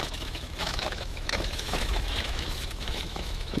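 Yucca flower stalk and stiff leaves crackling, snapping and rustling as the stalk is worked loose and pulled free of the plant. It is a run of small, irregular cracks.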